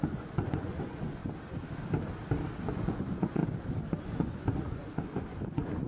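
Aerial firework shells bursting in quick, irregular succession: a dense run of booms and cracks over a low rumble, with wind noise on the microphone.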